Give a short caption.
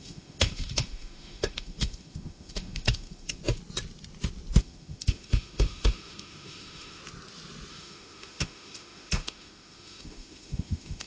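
Campfire crackling.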